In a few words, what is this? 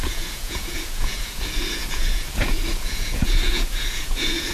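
breathing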